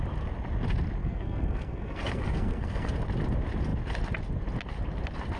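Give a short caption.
Wind buffeting a helmet-mounted camera's microphone as a downhill mountain bike runs fast over a dirt and rock trail, with scattered sharp clicks and rattles from the bike and tyres.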